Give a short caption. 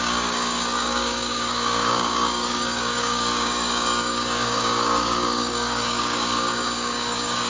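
8-inch bench grinder running while its new, off-centre wheel is dressed true: a steady motor hum with the rasp of the dresser against the stone.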